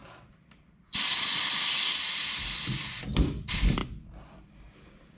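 Compressed air blasting from an air nozzle: one steady hiss of about two seconds that cuts off sharply, then two short blasts about half a second apart.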